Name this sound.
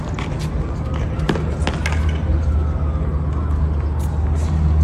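tennis ball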